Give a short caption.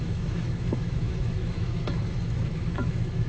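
A wooden spurtle stirring diced chicken and ham in the hot Ninja Foodi pot on sear/sauté, with a steady sizzle, a scattering of sharp clicks as the spurtle knocks the metal pot, and a steady low hum underneath.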